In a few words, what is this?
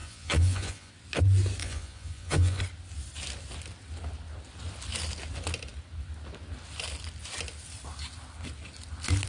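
digging tool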